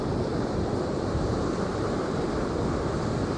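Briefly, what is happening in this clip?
Storm surf breaking and washing up a sandy beach in repeated surges, with strong wind buffeting the microphone.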